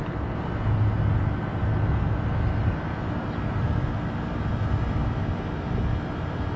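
Trane XB13 heat pump running in its defrost cycle, melting frost off its outdoor coil: a steady machine hum with several held tones over an uneven low rumble.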